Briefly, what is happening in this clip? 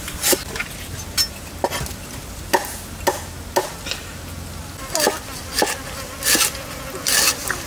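A steel cleaver chopping on a wooden chopping board.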